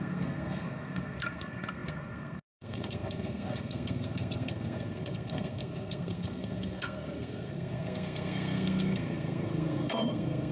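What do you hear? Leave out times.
A steady low engine-like hum runs under light metallic clicks from handling metal parts.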